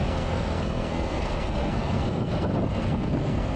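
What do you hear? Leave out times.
Wind rumbling steadily on the microphone of a GoPro Hero 11 Mini mounted on a 125cc motorcycle under way, with the small engine running underneath.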